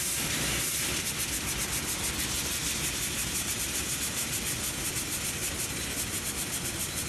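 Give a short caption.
Fiber laser cutting machine cutting thin stainless steel sheet: a steady hiss from the cutting head's assist-gas jet, surging on and off in many short pulses.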